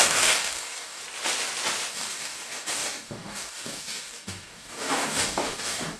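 Plastic air-cushion packing rustling and crinkling as it is handled and pushed aside, loudest in the first half-second.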